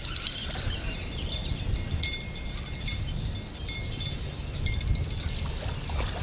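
Wind buffeting the microphone in an uneven low rumble, with rapid high-pitched chirping trills from small creatures in the background.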